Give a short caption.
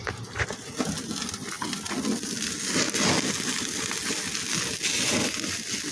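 Fire in a grill crackling and sizzling.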